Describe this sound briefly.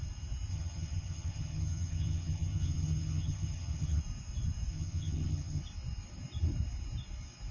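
Wind gusting over the microphone as an uneven low rumble.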